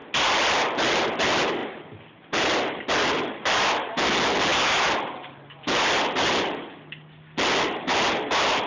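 A 9mm handgun is fired repeatedly, about fifteen shots at uneven half-second to one-second intervals with a couple of longer pauses. Each shot is a very loud, sharp crack with a short echoing tail.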